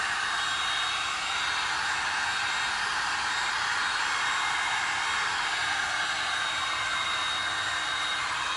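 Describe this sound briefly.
Electric heat gun running steadily, blowing hot air over wet poured resin to pop surface bubbles and make the resin flow. A steady airy rush with a faint thin high tone above it.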